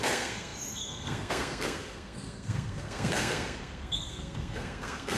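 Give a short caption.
Squash rally.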